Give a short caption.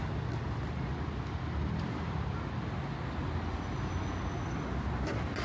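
Busy city street ambience.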